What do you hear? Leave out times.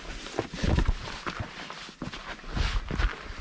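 Footsteps of someone walking over a steep slope of dry grass and loose stones, irregular crunching and rustling of the vegetation underfoot.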